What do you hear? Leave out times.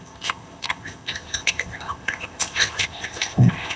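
Gum being chewed loudly with the mouth open.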